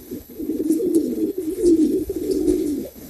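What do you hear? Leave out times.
Domestic pigeons cooing over and over, one low phrase after another.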